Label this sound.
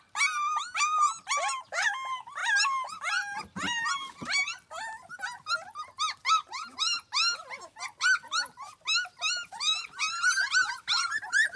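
puppies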